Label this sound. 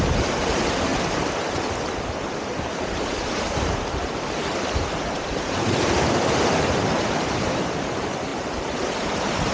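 ocean waves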